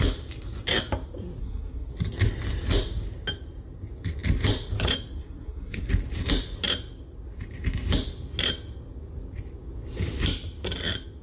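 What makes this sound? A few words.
knife chopping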